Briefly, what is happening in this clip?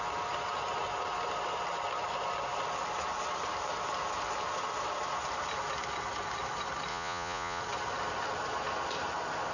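A motor-driven workshop machine running steadily, with a constant mid-pitched hum.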